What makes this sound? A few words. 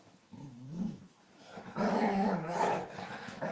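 dog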